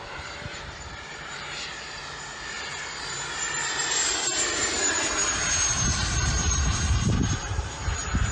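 Electric ducted fan of a Freewing MiG-21 Lancer RC jet making a high, steady whine as it flies by. It grows louder, and its pitch rises slightly and then drops about halfway through as the jet passes. Low gusts of wind rumble on the microphone in the second half.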